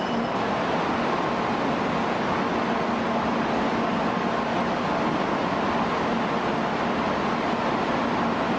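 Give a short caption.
N700 series Shinkansen trains at a station platform: steady, loud running and rolling noise.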